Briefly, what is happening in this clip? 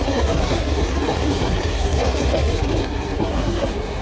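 Electric model trains running on model track.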